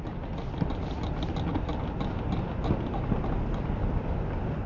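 Wind buffeting the microphone as a steady low rumble, with a scatter of light, irregular clicks over it.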